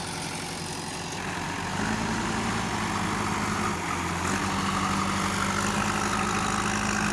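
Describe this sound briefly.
Diesel engines of a tractor and a backhoe loader running.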